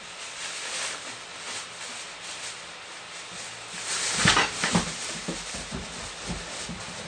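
Rustling and scraping with a few soft low thumps, loudest about four and a half seconds in.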